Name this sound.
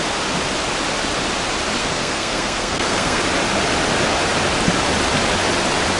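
river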